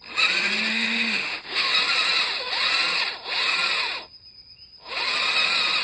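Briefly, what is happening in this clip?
The MN99S RC Land Rover Defender's electric motor and geared drivetrain whine in five bursts of throttle, the pitch rising and falling with each one, as the truck struggles stuck in a muddy rut.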